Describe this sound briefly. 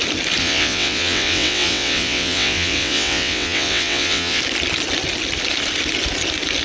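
Bicycle rolling along a crushed-stone rail trail: a steady crunch and rattle from the tyres and frame, with a constant patter of small clicks.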